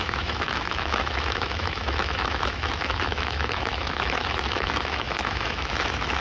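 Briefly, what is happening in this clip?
Light rain falling on a tarp overhead: a steady hiss with many separate drop ticks.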